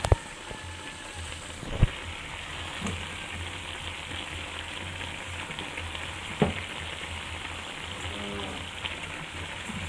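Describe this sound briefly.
Chicken and potato curry sizzling in a metal kadhai.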